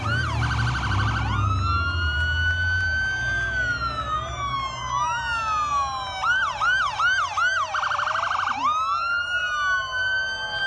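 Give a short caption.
Several vehicle sirens of a passing convoy sounding together, long rising-and-falling wails broken by stretches of fast yelping, over the low rumble of engines going by.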